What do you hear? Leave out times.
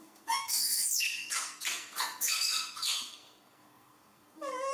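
A young macaque crying in its distress calls: repeated high, wavering cries in bursts.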